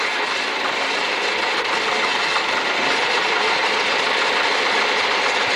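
Backhoe engine running steadily at idle.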